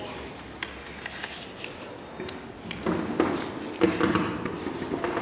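Disposable gloves being pulled onto the hands: rubbery rustling and handling clicks, with a sharp click about a second in. Indistinct voices can be heard in the background in the second half.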